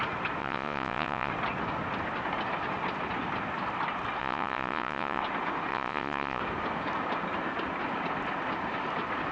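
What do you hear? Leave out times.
GWR Hall class steam locomotive 4920 Dumbleton Hall hauling a passenger train along the line: a steady running rumble with a clickety-clack of wheels over rail joints.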